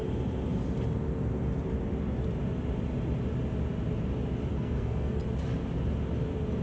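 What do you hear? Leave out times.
Diesel engine of a CAT 308 mini excavator running steadily, with a higher whine that swells and fades a few times.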